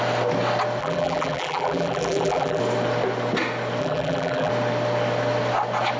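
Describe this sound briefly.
Steady low hum of aquarium pumps and filtration equipment.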